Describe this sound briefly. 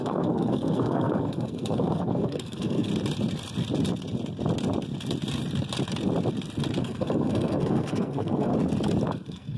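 Measuring wheel rolling along rough asphalt: a continuous rolling rumble with many small clicks and rattles.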